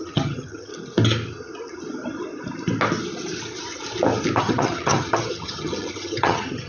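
A steel spoon stirring thick rice-and-urad-dal batter with chopped vegetables in a stainless steel bowl: a wet swishing churn, with short knocks of the spoon against the bowl now and then.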